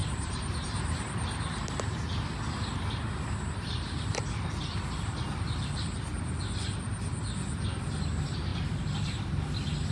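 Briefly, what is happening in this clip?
Outdoor ambience with birds chirping.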